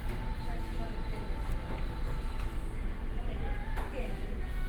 Neihu District - In the restaurant
in the Yoshinoya, Sony PCM D50 + Soundman OKM II